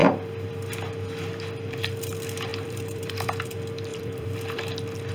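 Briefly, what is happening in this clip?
A hand squishing raw chicken pieces through a wet yogurt marinade in a plastic bowl: soft, irregular squelches.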